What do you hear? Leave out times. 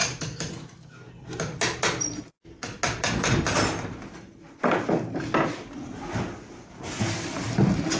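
Newly assembled sewing machine stitching a strip of cloth as a test run: a rapid mechanical clatter of the needle and drive mechanism in several runs with short breaks, the last run the longest and most even.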